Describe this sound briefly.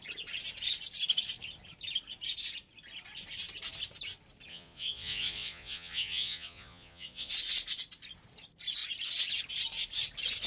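A flock of budgerigars chattering.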